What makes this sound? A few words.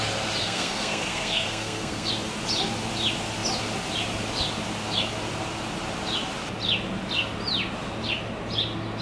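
bird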